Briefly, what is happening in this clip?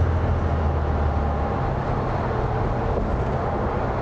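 Cabin sound of a 2004 New Flyer DE60LF hybrid articulated bus under way: the steady drone of its Caterpillar C-9 diesel with road noise, and a thin high whine from the drivetrain rising slowly in pitch.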